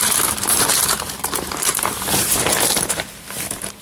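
Crinkling of a silver metallic pouch as a hand rummages inside it to draw letter tiles, rustling irregularly and stopping about three seconds in.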